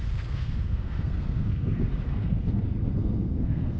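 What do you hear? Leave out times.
Steady, heavy wind buffeting the microphone of a camera carried by a skier moving downhill, with the hiss of skis sliding on packed snow above the low rumble.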